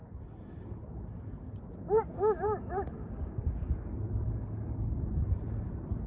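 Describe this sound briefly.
A coyote barking.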